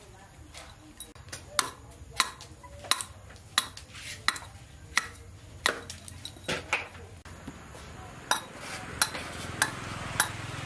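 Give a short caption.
Hatchet rough-hewing an upright wooden log.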